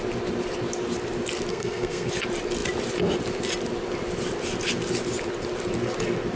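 Soft scraping, squishing and small ticks of a knife working through salted fish flesh on a wooden chopping board, with one sharp tap a little before the middle, over a steady low hum.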